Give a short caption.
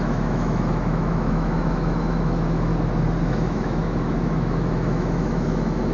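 Jaguar XK8's 4.0-litre V8 running steadily at low revs, a low, even hum heard from inside the cabin.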